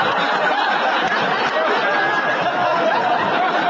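Audience laughing, many voices laughing together.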